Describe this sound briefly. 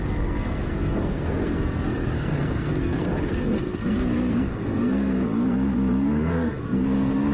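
Dirt bike engine being ridden off-road, running without a break while the revs climb and fall again and again with the throttle.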